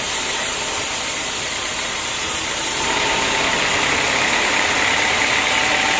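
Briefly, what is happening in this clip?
Log band sawmill running, its blade sawing through a teak log: a loud, steady mechanical noise.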